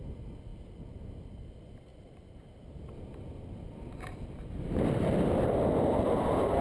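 Wind rushing over the camera microphone in paraglider flight: a low, steady rumble that becomes a much louder rush about five seconds in.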